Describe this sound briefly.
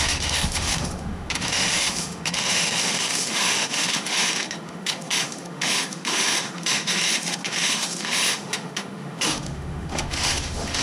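Metal rake dragged back and forth through clear crushed-stone gravel, with irregular scraping and crunching strokes, spreading and levelling the stone base for permeable pavers.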